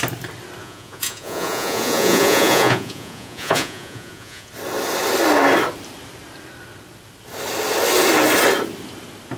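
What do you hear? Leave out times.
A person blowing hard by mouth across wet acrylic paint on a canvas to push it outward in a Dutch pour.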